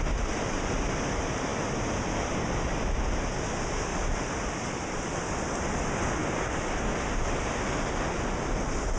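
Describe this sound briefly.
Ocean surf breaking and washing in, swelling and easing slowly.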